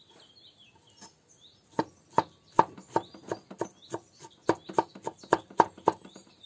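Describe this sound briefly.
A kitchen knife chopping vegetable pieces on a wooden cutting board.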